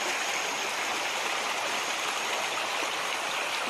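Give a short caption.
Small muddy creek swollen by heavy rain, rushing and splashing over rocks in a shallow channel: a steady rush of water.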